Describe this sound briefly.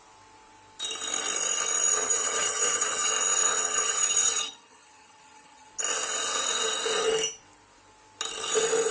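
Bench grinder wheel grinding the rusted steel head of an old chipping hammer: a loud, harsh metallic grinding with a high ringing edge.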